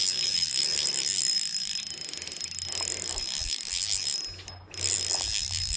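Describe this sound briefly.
A Shimano 1000-size spinning reel being cranked, its gears whirring with a thin high whine in short stretches broken by brief pauses: the stop-and-go retrieve of a jig being worked back.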